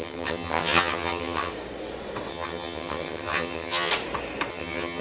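Irregular light clicks and taps of a soldering iron tip and desoldering braid against a keyboard circuit board and its switch pins during desoldering, over a low steady hum. The clicks come in scattered ones and twos and grow more frequent in the second half.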